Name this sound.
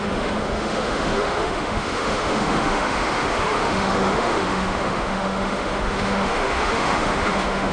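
waves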